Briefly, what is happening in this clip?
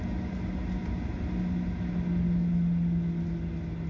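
Cabin noise of a Boeing 737-800 taxiing after landing: its CFM56-7B engines running at low taxi power with a steady rumble and a low hum.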